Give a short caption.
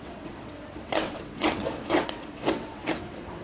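Crunchy chewing of raw vegetable with sambal, picked up close to the microphone.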